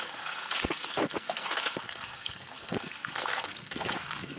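Water splashing and sloshing as a dense crowd of snakehead fish thrash at the surface while feeding, with sharper, louder splashes about a second in and again around three seconds in.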